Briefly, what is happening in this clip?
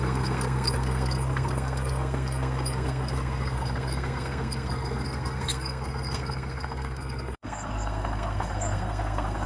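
Small crawler bulldozer's diesel engine running steadily under load as it pushes dirt.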